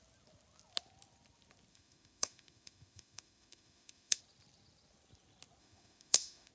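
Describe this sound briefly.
Campfire wood crackling with irregular sharp pops and snaps.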